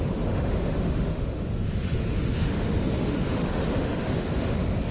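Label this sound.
ocean waves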